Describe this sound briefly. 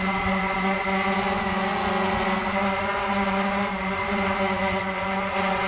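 Cheerson CX-20 quadcopter's brushless motors and propellers running with a steady hum, heard from the drone's own camera.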